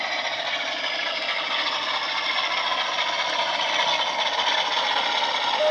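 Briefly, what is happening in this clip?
Sound decoder in a Bachmann Class 47 model playing the Class 47's Sulzer diesel engine running under power through a small tablet speaker.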